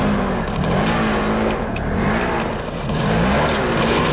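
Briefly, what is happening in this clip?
Dirt bike engine revving hard on a hill climb, its pitch rising and falling over and over as the throttle is worked.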